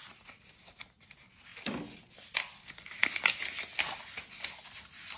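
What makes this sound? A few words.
paper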